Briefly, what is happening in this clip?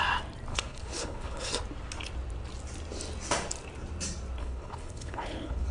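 Eating rice and curry by hand from a stainless steel plate: fingers scraping and mixing food on the metal, with chewing and mouth sounds.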